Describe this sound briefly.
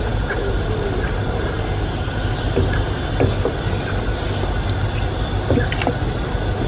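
Wooden spoon stirring a thick chicken and potato curry in a steel pot, with a few light knocks against the pot over a steady low hum. A bird chirps in the background in short, high, falling calls, several times.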